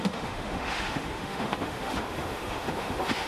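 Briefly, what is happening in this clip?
Steam-hauled heritage train running: a steady rumble with scattered short clicks and knocks.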